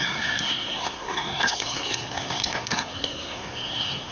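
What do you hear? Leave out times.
Wood campfire crackling with scattered sharp pops and snaps.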